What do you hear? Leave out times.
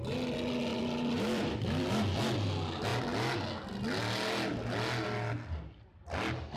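Monster truck engine revving hard, its pitch rising and falling over and over.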